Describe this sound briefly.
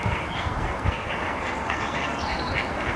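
Mallard ducks quacking, with small birds chirping throughout over a steady background rush.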